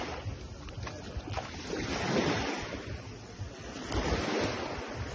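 Small waves washing in over the sand at the shoreline, swelling and fading, with wind buffeting the microphone.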